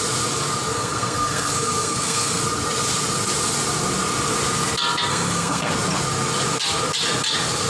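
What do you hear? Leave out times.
Rice vermicelli stir-frying in a steel wok: a steady sizzle.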